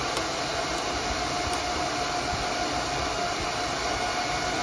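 Original cooling fans of a Brocade ICX-6450 network switch running at full speed: a loud, steady rushing hum with a constant high whine over it. The noise is the sign of the worn, noisy stock fans that are due for replacement.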